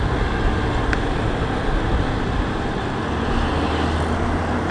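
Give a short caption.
Motorcycle under way on a city road, heard from the rider's helmet.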